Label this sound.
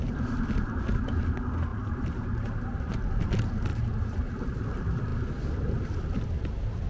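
car horn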